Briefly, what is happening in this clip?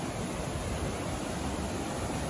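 Steady rush of a small waterfall cascading over rock into a pool, slowly growing a little louder.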